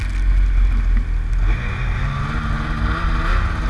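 Arctic Cat M8000 snowmobile's two-stroke twin engine running, its pitch rising steadily from about halfway through as the sled accelerates.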